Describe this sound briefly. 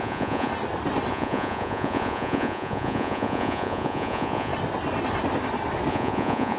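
WAP-7 electric locomotive sounding its two-tone horn as it approaches.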